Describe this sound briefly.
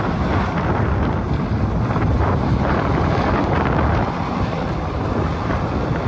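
Supercharged Sea-Doo GTR jet ski churning water as it strains on a tow rope against a boat grounded on a sandbar, mixed with heavy wind noise on the microphone. The rushing noise swells and eases several times.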